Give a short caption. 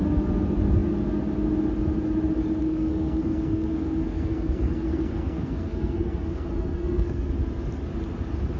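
Electric train pulling away, its traction-motor whine rising slowly in pitch as it accelerates and fading as it draws off.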